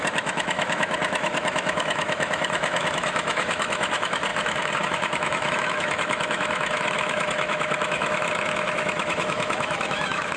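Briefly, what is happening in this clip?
John Deere two-cylinder tractor engines running hard on a pull track, their exhaust a rapid, even popping.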